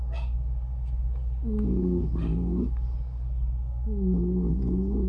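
Newborn French Bulldog puppies crying, two pitched wavering cries of about a second each, over a steady low hum.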